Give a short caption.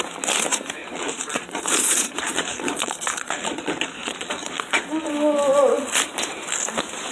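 A sheet of paper being folded and creased by hand, crinkling and rustling with many short, sharp crackles.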